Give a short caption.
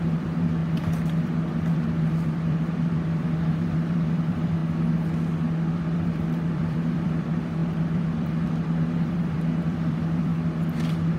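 Steady low mechanical hum over a faint hiss.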